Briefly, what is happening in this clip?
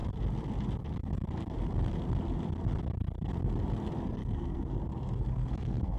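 Steady low rumble of a car's engine and its tyres on a wet road, heard from inside the cabin.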